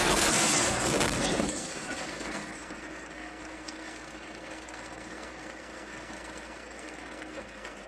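A sudden loud impact on the car's windshield as it cracks, heard from inside the car, with a harsh cracking, rattling noise lasting about a second and a half. Then the car's engine running steadily while the car stands still.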